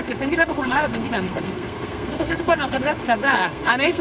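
A woman speaking in Swahili, over a low steady rumble.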